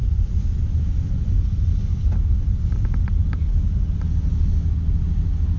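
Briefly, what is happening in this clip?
Inside the cabin of a 1950 DeSoto Deluxe sedan on the move: a steady low rumble from its flathead straight-six engine and the road.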